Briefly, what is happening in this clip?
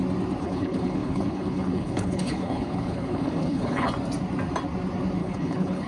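Steady machine drone with a low hum, with scattered sharp clicks and clinks over it.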